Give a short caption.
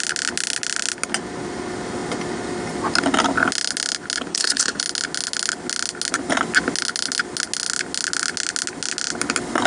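Chef's knife slicing mushrooms on a wooden cutting board.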